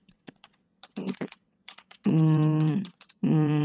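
Computer keyboard clicking as someone types, with irregular keystrokes throughout. In the second half a person hums two steady, level "mm" tones over the typing, louder than the keys.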